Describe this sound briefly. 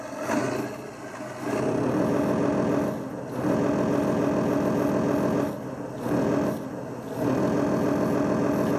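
Simulated IS-3 battle tank V12 diesel engine sound from an ESP32 engine sound controller, played through two small speakers.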